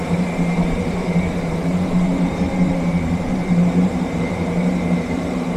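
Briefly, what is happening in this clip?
A steady low mechanical hum.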